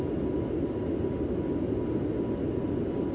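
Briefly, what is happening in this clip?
Steady jet airliner cabin noise in flight: an unbroken low drone, with a faint constant tone above it.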